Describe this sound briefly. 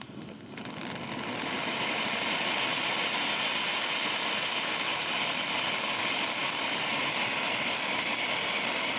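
Ground firework fountains from a Wolff 'Familie Juweel' compound.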